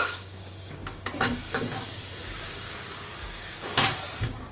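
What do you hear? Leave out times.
Holy basil and fried mackerel sizzling in sauce in a hot wok, stirred with a metal spatula that clinks and scrapes against the pan several times.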